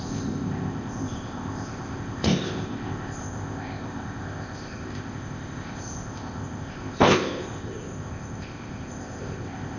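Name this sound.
knock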